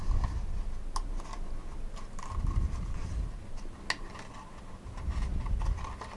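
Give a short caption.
Cardstock paper being handled: scattered crackles and clicks as folded paper carrot-top pieces are pushed through slots in a paper favor box, with soft low bumps from the handling.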